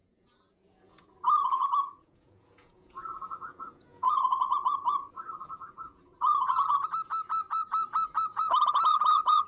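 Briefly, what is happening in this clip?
Zebra dove (perkutut) calling in phrases of rapid, stuttering cooing notes. The phrases are repeated about a dozen times with short pauses between them.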